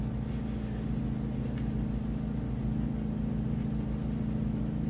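Black colored pencil scratching on paper in quick, even shading strokes, laid over felt-marker colour, over a steady low hum.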